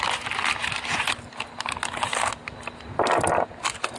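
Cardboard ammunition box packaging being handled: crinkling and rustling with small clicks, louder for a moment about three seconds in.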